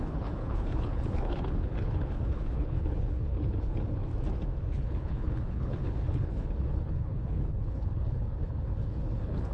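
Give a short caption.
Street traffic, cars and a bus passing, under a steady low wind rumble on the microphone, with scattered light clicks and knocks.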